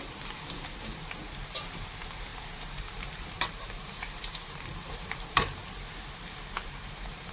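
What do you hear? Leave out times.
Food frying in hot oil in a pan, a steady sizzle with a few sharp clicks through it.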